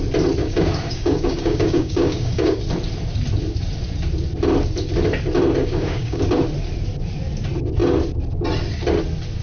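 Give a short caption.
Spatula scraping and stirring in a wok over a gas flame while an egg omelette fries in oil, burnt on the underside. The strokes come in runs.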